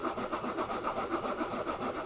Sound effects > Objects / House appliances
Twirling swishes. Simulating a spinning top.